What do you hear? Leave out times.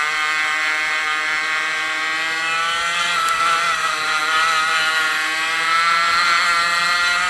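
A 100cc two-stroke kart engine running at racing speed, heard onboard: its pitch drops several times as the driver lifts for corners and climbs again as it accelerates out.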